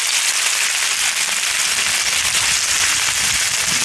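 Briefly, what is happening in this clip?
Marinated fish pieces sizzling and crackling as they shallow-fry in hot oil on a flat iron pan, with more pieces laid into the oil one after another.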